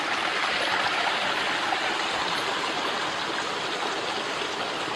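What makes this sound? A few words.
stream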